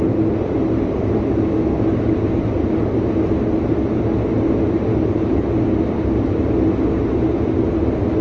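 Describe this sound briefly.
Metrolink commuter train running at speed, heard from inside a passenger car: a steady rumble with a constant low hum running through it.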